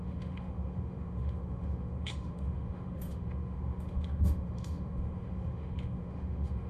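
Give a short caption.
Rottweiler puppy chewing and gnawing a small rubber toy: scattered sharp clicks and taps of teeth over a steady low hum.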